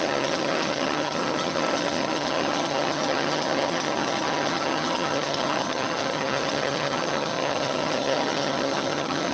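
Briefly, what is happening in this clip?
Stack-type flexographic printing machine running, rewinding a roll of woven polypropylene fabric through its rollers: a steady mechanical whir of motors and rollers with a constant hum, even in level throughout.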